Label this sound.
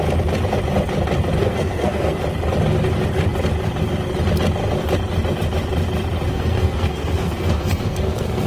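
outboard motor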